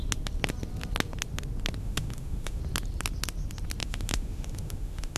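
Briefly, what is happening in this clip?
Bonfire of dry brushwood and leaves crackling.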